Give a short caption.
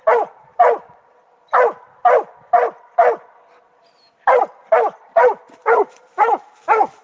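Redbone coonhound treeing.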